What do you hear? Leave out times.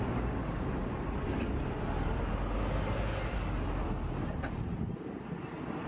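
Busy city street traffic at an intersection, with road vehicles running past and a low steady rumble.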